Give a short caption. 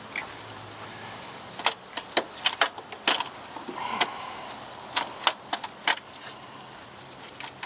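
Scattered sharp metallic clicks and knocks, with light rustling between, as an unbolted car starter motor is worked up and out between hoses and engine parts.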